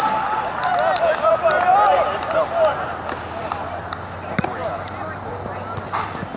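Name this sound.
shouting voices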